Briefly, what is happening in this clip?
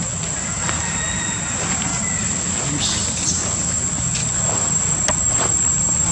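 Steady high-pitched drone of insects.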